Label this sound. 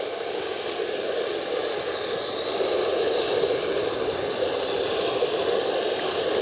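RC tank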